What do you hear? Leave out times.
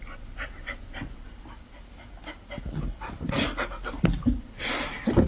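Dog panting in quick, regular breaths.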